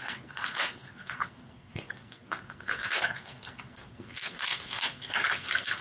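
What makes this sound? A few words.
masking tape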